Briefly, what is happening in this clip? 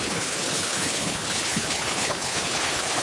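Seawater from a breaking wave crashing over a warship's bow and pouring down the bridge windows: a loud, steady rush of water.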